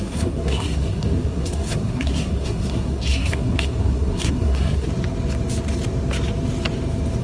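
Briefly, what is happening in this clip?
A stack of card flashcards being handled and flipped over one at a time: scattered soft rustles and light taps over a steady low room hum.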